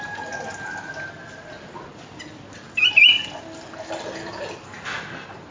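Hammer tapping twice in quick succession about halfway through, each tap with a sharp high ringing ping, then a fainter knock: fastening the loose orchid to the mango trunk.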